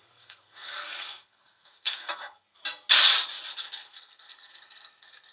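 A pencil scratching along a metal straightedge on plywood, then several short scrapes and rubs on the plywood sheet, the loudest a little past the middle, as the straightedge is moved off the board and a large drawing compass is brought onto it.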